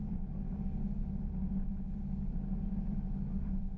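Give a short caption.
Glastron GS205 bowrider's engine running steadily at cruising speed, a constant drone with a low rumble underneath as the boat runs across open water.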